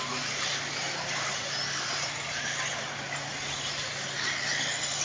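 Several brushless electric RC off-road buggies racing, their motors whining higher and lower as they accelerate and slow, over a steady hiss.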